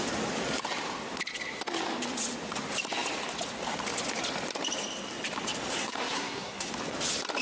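Tennis rally on a hard court: a ball struck by rackets back and forth, a sharp hit every second or so, with short squeaks of shoes over a steady stadium background.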